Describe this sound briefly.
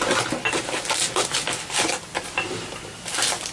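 Hands rummaging through a drawer of stationery supplies. Small plastic and paper items click, clatter and rustle at irregular intervals.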